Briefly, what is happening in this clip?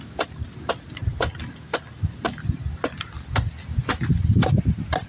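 Bolo knife chopping the spiky rind off a whole jackfruit.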